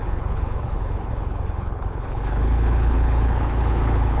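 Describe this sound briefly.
Honda Trail CT125's small single-cylinder engine running as the bike is ridden slowly in a low gear.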